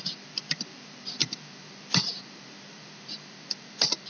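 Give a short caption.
Scattered clicks of a computer mouse and keyboard.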